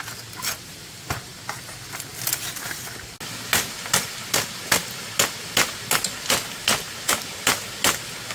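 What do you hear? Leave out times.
Hammer blows driving nails into wood or bamboo.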